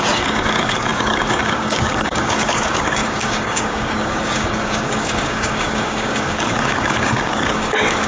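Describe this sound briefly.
Shih Tzu puppy chewing and worrying a small toy on a blanket: a continuous run of soft rustling, scratching and small clicks.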